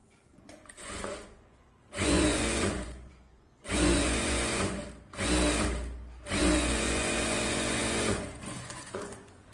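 Industrial sewing machine stitching in four runs of a second or two each, starting and stopping with short pauses between them, at a steady speed while it runs. Faint rustling of fabric being handled comes before the first run.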